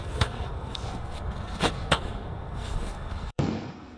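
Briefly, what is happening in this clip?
Lacrosse stick shooting balls.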